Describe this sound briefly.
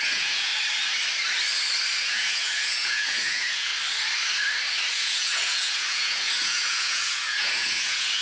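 Radio-controlled 4WD short course trucks racing on a dirt track: a steady, high-pitched hiss of motors and tyres, with faint whines rising and falling as the trucks speed up and slow down.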